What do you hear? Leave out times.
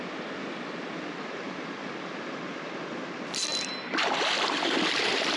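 Steady background hiss.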